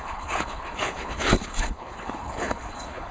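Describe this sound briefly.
German Shepherd close to the microphone giving short whines and grunts.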